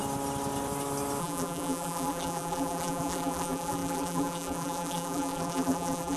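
Threshing machine running steadily: an even, unchanging mechanical hum.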